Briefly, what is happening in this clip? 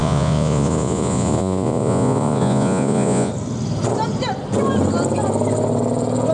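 Diesel engine of a decorated Japanese dekotora truck with a mani-wari (split exhaust manifold) exhaust, running loud and low as the truck drives away.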